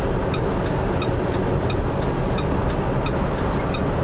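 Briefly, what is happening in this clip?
Steady drone of a semi-truck's engine and road noise heard from inside the cab at highway speed.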